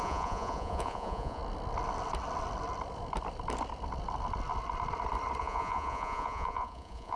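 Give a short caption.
Recumbent trike rolling along a concrete bike path: steady rushing wind and road noise on the trike-mounted camera, with a few sharp clicks and rattles.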